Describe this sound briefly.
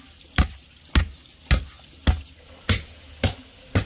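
A hoe scraping and dragging through dry, stony soil, with irregular scrapes and the clink of small stones.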